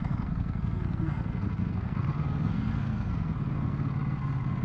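Ducati Panigale V4 S's 1103 cc V4 engine running under way. Its pitch rises briefly about two seconds in, then drops back and holds steady.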